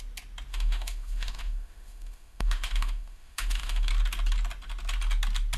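Typing on a computer keyboard: two runs of rapid key clicks with a pause of about a second and a half between them, and a low rumble beneath the keystrokes.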